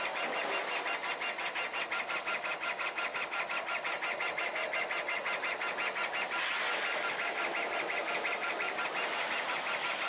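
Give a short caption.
Multi-head laser cutting machine running as it cuts acrylic sheet: a steady mechanical whirr from its drive motors and moving heads, with a fine, rapid, even pulsing.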